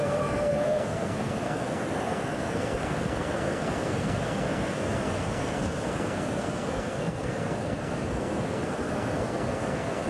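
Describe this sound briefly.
Ocean surf breaking and washing, a steady rush of noise.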